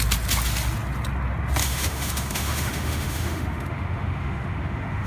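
Dry fallen leaves rustling and crackling, with a few brief crunches, over a steady low rumble.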